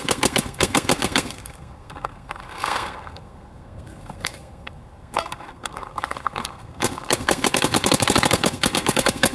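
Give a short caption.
Planet Eclipse Etha 2 paintball marker firing on compressed air in long rapid strings of shots.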